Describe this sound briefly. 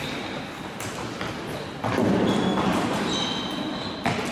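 Floorball play in a large echoing sports hall: sharp clicks of sticks on the ball and boards, short shoe squeaks on the court floor, and players' voices.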